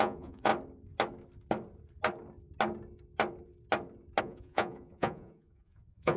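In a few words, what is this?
hammer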